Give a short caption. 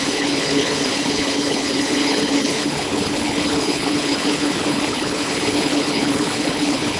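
Jet engines running on an aircraft carrier's flight deck.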